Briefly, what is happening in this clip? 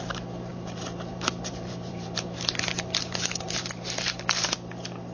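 Plastic wrapper of a trading-card pack crinkling in irregular clusters as it is handled and torn open.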